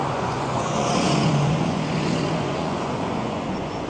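A motor vehicle passing close by: a steady low engine drone that swells to its loudest about one and a half seconds in and fades out after about three seconds, over constant street noise.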